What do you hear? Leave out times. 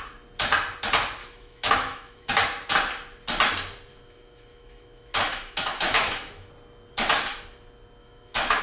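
A series of sharp metal knocks, about a dozen in ones and pairs, each ringing briefly, as steel parts of an arbor press and its stand are struck and worked.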